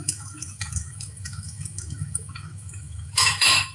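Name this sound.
frying egg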